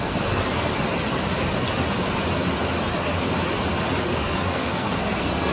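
Waterfall pouring over rock ledges into a plunge pool: a steady, even rush of falling water.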